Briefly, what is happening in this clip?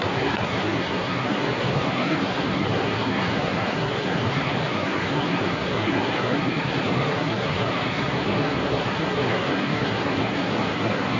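Steady rush of river water running over and between rocks, an even unbroken noise.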